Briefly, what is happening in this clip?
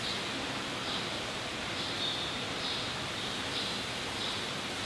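Steady background hiss of indoor ambience.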